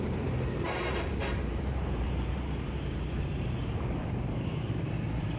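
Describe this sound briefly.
Steady low rumble of vehicle traffic.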